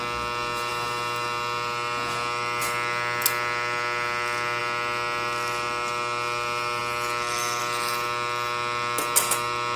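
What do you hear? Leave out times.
Benchtop surgical-instrument demagnetizer humming steadily as it demagnetizes a pair of steel forceps laid across its top plate.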